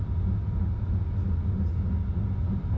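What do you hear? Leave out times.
DART Kinki Sharyo light rail car running along the track, heard on board.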